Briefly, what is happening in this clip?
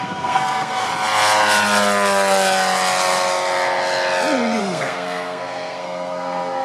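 156 cc engine of a large 3.8 m RC model Bellanca in flight, running steadily and getting louder as the plane approaches.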